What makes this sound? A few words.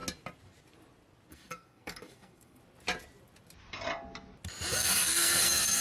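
drill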